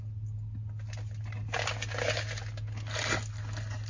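MRE ration wrapper crinkling as it is handled, in two bursts about two and three seconds in, over a steady low hum.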